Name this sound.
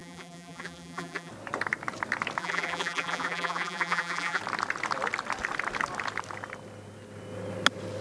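applause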